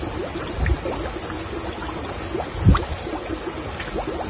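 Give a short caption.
Water trickling steadily in a small fish tub, with a faint steady hum, a few faint sharp ticks and occasional low thumps.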